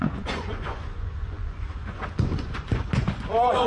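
Sharp thuds of a soccer ball being kicked: a light one just after the start, the loudest about two and a half seconds in, then two more in quick succession half a second later. A man's shout starts near the end.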